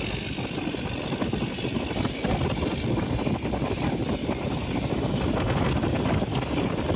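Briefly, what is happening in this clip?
Steady rumbling vehicle noise.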